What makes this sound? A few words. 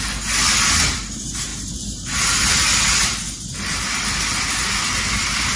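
toy car motor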